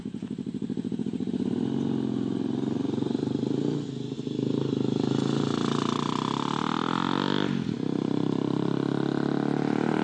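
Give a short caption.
2011 Honda CBR250R's single-cylinder engine through a Yoshimura slip-on exhaust, accelerating and revving as the motorcycle rides past.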